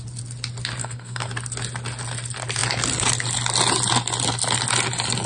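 Plastic zip-lock bag crinkling and rustling as it is handled, with small scattered clicks; faint at first, busier from about three seconds in.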